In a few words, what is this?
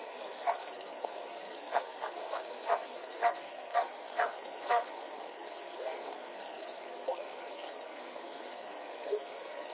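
frogs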